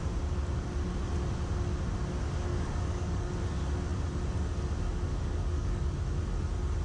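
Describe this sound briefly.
Steady noise of the research vessel Mirai under way at sea: a constant low engine and machinery rumble with a faint steady hum, mixed with wind and the rush of the sea.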